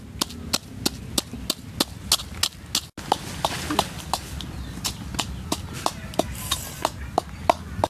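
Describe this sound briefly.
Wooden pestle pounding in a coconut-shell mortar, crushing chilies and salt.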